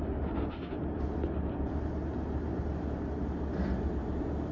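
Cat mini excavator's diesel engine running steadily while it works, with one sharp knock about one and a half seconds in.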